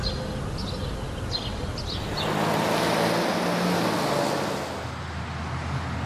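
City road traffic: a steady wash of passing cars and motor vehicles that swells for a few seconds in the middle, with a few short high chirps in the first two seconds.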